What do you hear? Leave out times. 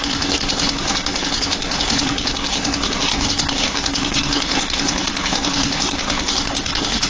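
Petter single-cylinder stationary diesel engine running steadily on pure jatropha oil, with a rapid, even beat of firing strokes.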